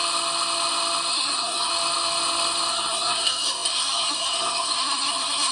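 Metal lathe running while a parting tool cuts into the spinning steel shell of a Mercedes SBC brake accumulator: a steady whine made of several even tones that holds throughout.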